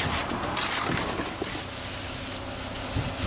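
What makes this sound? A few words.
shopping cart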